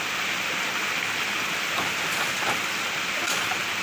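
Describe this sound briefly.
A stream flowing steadily, with scattered sharp knocks and clicks of split bamboo poles being handled.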